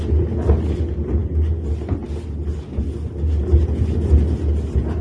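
Cat exercise wheel rolling under a walking Savannah cat, with a steady low rumble and scattered knocks. Near the end the cat gives one short meow.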